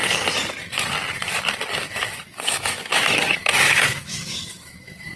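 Dry leaf litter crackling and rustling, with soil scraping, as a mushroom is dug out of the forest floor with a knife and its stem base is cleaned by hand. The crackles come in irregular spurts, loudest a little past the middle.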